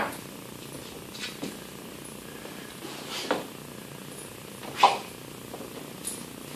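Beagle-basset puppy making a handful of short snuffles and scuffles while rolling over on the floor after a food lure, the loudest about five seconds in.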